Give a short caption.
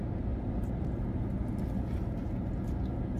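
A man chewing a big bite of burger with kettle chips in it, with a few faint crunches, over a steady low hum in a car's cabin.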